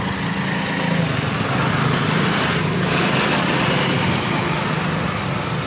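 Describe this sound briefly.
Steady low rumble of distant road traffic.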